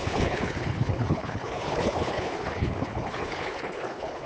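Wind gusting across the microphone, a rumbling noise that rises and falls without pause.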